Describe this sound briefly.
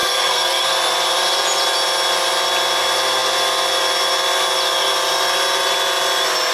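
Propellers of DJI Phantom and DJI Spark quadcopter drones whining steadily in several overlapping tones.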